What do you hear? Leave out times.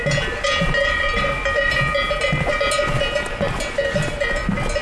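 Cowbells on grazing cattle clanking and ringing steadily.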